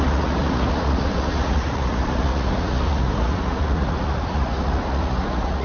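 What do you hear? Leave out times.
Steady road traffic: cars passing on a busy city boulevard, a continuous even rumble and hiss with no single vehicle standing out.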